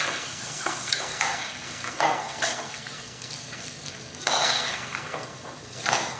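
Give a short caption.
Spoon stirring field beans through a tomato masala in a metal pot.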